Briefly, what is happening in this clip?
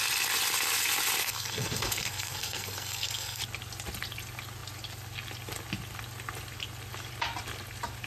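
Food frying in a pan.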